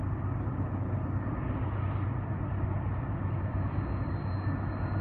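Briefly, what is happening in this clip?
Freight train with diesel locomotives running around the curve: a steady rumble and engine hum that slowly grows louder.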